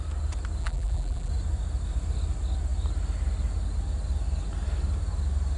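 Loaded CSX coal train's hopper cars rolling past, a steady low rumble.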